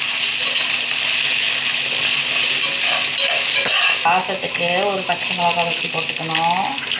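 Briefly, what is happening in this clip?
Vegetables and onions sizzling as they fry in oil in a non-stick pan, stirred and turned with metal tongs. Short squeaky tones that rise and fall come and go over the steady sizzle.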